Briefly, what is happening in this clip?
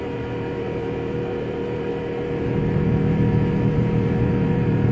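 Steady droning hum of an Airbus A380 in its climb after takeoff, heard as cabin noise.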